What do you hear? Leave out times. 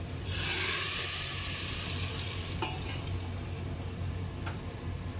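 Hot-oil tadka of whole red chillies, cumin and onion crackling in an iron tawa.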